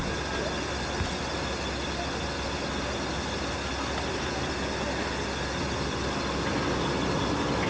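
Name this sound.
traffic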